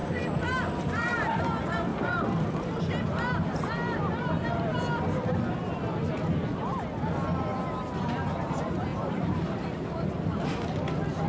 Jean Jaurès, All. du Président Franklin Roosevelt, Toulouse, France - covid 19
anti health pass event Toulouse Center
covid 19